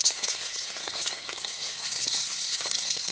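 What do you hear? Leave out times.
A metal spoon beating eggs in a plastic bowl, a rapid run of clicks and scrapes.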